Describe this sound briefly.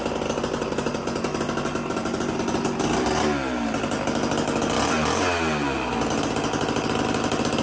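Homelite two-stroke chainsaw running with its chain off, revved again and again, the pitch sweeping up and back down with each blip of the throttle between spells of steady running.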